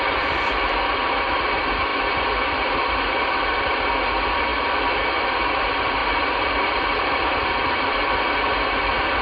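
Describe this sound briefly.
Steady static hiss from a Midland Alan 9001 CB radio's speaker, tuned to an empty 11-metre frequency with no station coming through.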